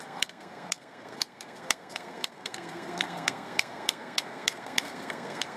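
Hammer striking a steel chisel to split layered rock for fossils: a run of sharp, metallic taps, about two to three a second.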